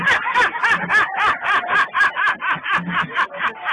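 Rapid, rhythmic laughter: a steady run of short 'ha' pulses, about six a second.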